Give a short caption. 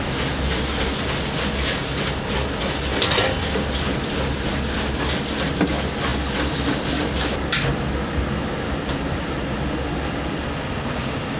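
Kitchen work on a pot of niboshi stock.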